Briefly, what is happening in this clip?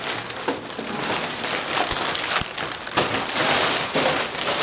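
Plastic wrapping crinkling and rustling with dense crackles as a large wrapped part is handled.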